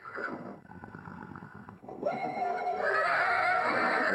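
Horse whinnying: softer noisy sounds for the first two seconds, then one long, loud neigh with a wavering pitch, starting about two seconds in.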